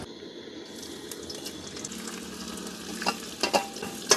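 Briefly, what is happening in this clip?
Paneer and vegetables sizzling as they fry in oil in a metal kadhai, while a metal spatula stirs and scrapes against the pan in frequent sharp clicks.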